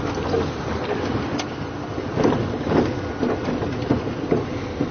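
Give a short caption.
Open game-drive vehicle driving along a rough dirt track.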